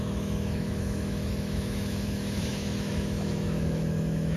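Pump inside an Ultra Steam and Clean coin-operated carpet and upholstery cleaner running with a steady hum, while its pre-treatment gun sprays a fine mist through a cone-shaped nozzle with a steady hiss.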